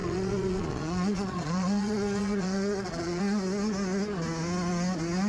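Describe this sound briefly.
Yamaha YZ125 two-stroke single-cylinder motocross engine ridden hard.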